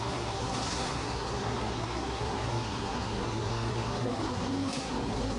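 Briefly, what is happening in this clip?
Diesel railcar engine idling at a station stop.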